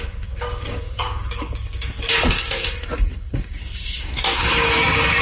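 Knocks, clicks and scraping as a heavy, rusty steel propane tank is handled on wooden boards and grass, with a louder rush of scraping noise about five seconds in, over a steady low hum.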